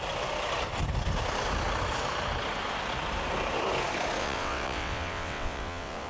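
Heavy truck engine running close by, steady throughout, with gusting wind buffeting the microphone.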